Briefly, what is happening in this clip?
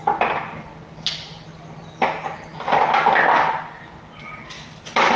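Knife cutting up coconut held in the hand.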